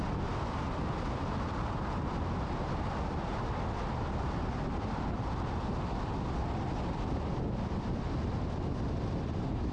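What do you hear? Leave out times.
A car driving at a steady speed: continuous road and wind noise, a low, even rumble that does not change.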